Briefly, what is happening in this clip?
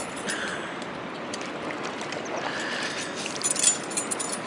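Shallow river flowing steadily, with feet wading and splashing through the water.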